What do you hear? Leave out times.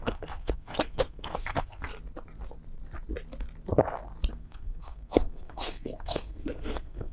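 Close-miked eating of cold bibim noodles with crisp toppings: continuous chewing and crunching bites.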